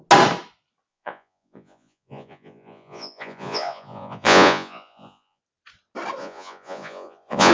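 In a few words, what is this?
trim clips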